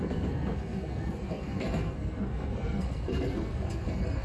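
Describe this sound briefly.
Hankyu 8300 series electric train running at speed, heard inside the car: a steady rumble of wheels on rail.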